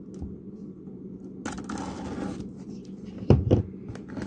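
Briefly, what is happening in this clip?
Plastic shrink wrap being torn open and peeled off a cardboard board-game box, crinkling and tearing.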